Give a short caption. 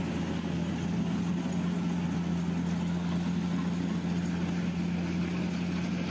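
Kubota DC-70 combine harvester's diesel engine running steadily as the machine cuts and threshes rice, a loud, even drone with a deep hum that does not let up.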